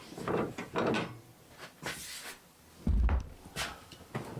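Steel flat bar being levered and bent by hand in a bench vice: irregular knocks and scraping creaks, with a heavy low thump a little after two and a half seconds in.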